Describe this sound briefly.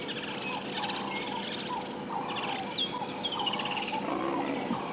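Female leopard calling for her cubs.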